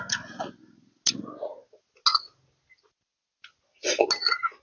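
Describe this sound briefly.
A person eating from a rice bowl with chopsticks: irregular sharp clinks of the chopsticks against the bowl, with chewing in between.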